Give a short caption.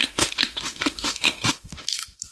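Close-miked crunching and chewing of a breaded, deep-fried pork cutlet.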